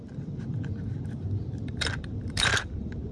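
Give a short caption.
Metal brake pads, their thin metal backing plates and shims clicking and clacking against each other and the plastic tray as they are handled and separated.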